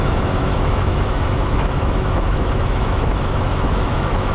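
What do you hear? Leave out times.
Motorcycle on the move at a steady pace: its engine running evenly under a constant rush of road noise, with no changes in speed or sudden sounds.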